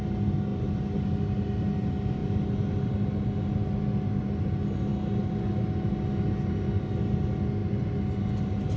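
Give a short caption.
Cabin noise of a Boeing 777-300ER climbing out after takeoff, its GE90 turbofan engines at climb thrust: a steady, even drone with a few steady hums in it.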